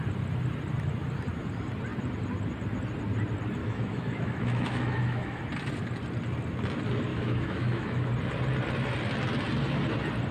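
Steady low hum of city traffic, with a hiss that swells twice, about four seconds in and again about eight seconds in.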